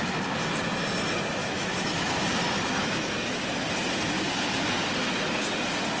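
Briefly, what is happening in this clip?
Freight train of flat wagons rolling past with steady wheel noise and clatter.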